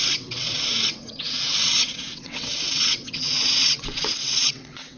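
Cockatiel chicks giving raspy, hissing begging calls in a run of repeated bursts, each about half a second to a second long, as they wait to be hand-fed.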